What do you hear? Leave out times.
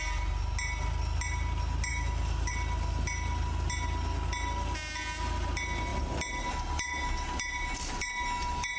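Small diesel switcher locomotive No. 45 running its engine as it rolls slowly past close by.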